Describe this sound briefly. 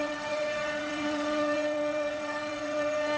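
Six spindles of a multi-head CNC router cutting MDF together: a steady high whine of the spindles over the noise of the cutters in the board.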